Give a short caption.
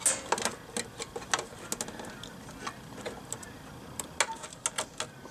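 Wires and multimeter test probes being handled inside a metal electrical box.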